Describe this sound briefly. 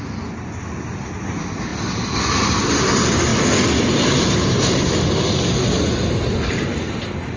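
Freight train of tank cars rolling past close by, its steel wheels running on the rails.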